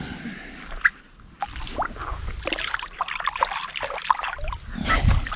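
Water trickling and splashing in small irregular spatters, with a brief low thump right at the start.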